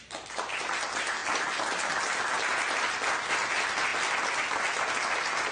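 Audience applauding: a few scattered claps at first, filling out within about a second into steady, dense applause.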